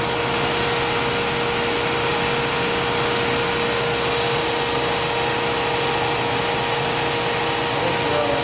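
GMP SG-1000/400 hydraulic surface grinder running: a steady machine whir with a constant tone, from the spindle drive and hydraulic pump, with no change through the stretch.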